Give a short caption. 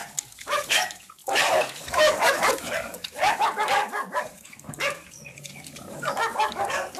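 Many dogs barking and yelping in quick, overlapping bursts while they jostle at shared food bowls.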